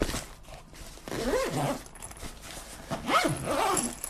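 A soft fabric carry case handled as a folded solar panel goes into it, with brief rustles and knocks right at the start. Two short wordless vocal sounds from a man come about a second in and near the end.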